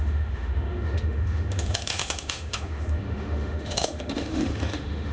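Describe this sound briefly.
Mukbang eating sounds close to the microphone: sipping from china bowls and chewing.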